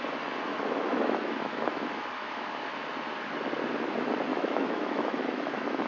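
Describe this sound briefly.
Cessna 172's piston engine and propeller droning steadily in cruise, heard inside the cabin.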